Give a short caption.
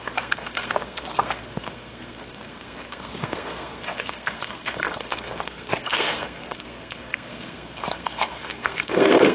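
A hairless Xoloitzcuintli dog eating chopped vegetables and kibble from a ceramic bowl. The dog is old and has only its four fangs left. There is steady crunching and chewing with many small clicks, and a few louder knocks.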